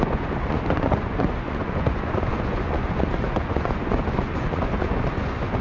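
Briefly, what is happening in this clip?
Steady road and engine noise of a car driving through a rock road tunnel, heard from inside the car.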